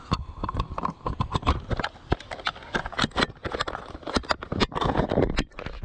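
Close handling noise on a GoPro action camera: a rapid, irregular run of knocks, clicks and scrapes as the camera is gripped, moved and tapped against gear. The knocks come thickest and loudest about five seconds in and stop abruptly near the end.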